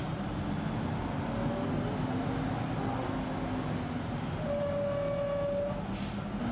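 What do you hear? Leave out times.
Heavy diesel engines of farm machinery running under load, their pitch rising and falling as they rev.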